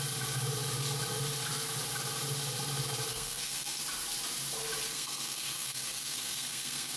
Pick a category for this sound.
Sound effects > Objects / House appliances